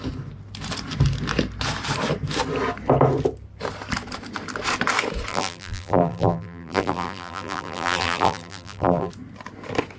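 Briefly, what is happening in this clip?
Cardboard boxes and packaging rustling and crinkling as they are opened and unpacked by hand, with sharp knocks of items being set down on a wooden desk, a few of them loud.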